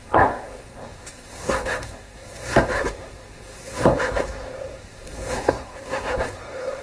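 Chinese cleaver chopping chicken breast into cubes on a wooden cutting board: about six sharp knocks of the blade on the board, a second or so apart, the first the loudest.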